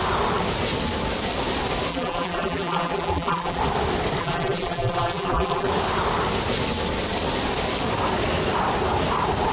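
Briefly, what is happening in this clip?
Tree leaves rustling in the wind.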